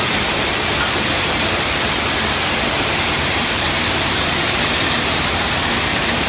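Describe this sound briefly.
Automatic ballpoint-pen dispensing and shrink-wrapping machine running with a steady mechanical noise as its star-wheel feeders drop pens from the hoppers onto the conveyor.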